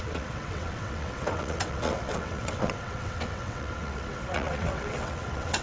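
Steady low hum of an idling engine with a faint steady whine above it, under distant voices. A few sharp knocks or clicks break in, the loudest just before the end.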